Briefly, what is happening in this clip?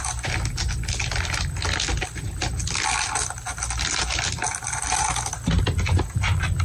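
A white packaging pouch being handled and torn open by hand: a run of small crinkles and clicks.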